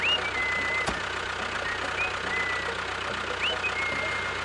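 Tractor engine running steadily with a regular low chug, with a few short rising whistles like bird chirps over it and a single click about a second in.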